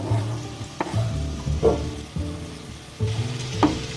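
Ground beef and diced onion sizzling in a frying pan while a spatula stirs and scrapes, knocking sharply against the pan a few times; the sizzle grows louder near the end.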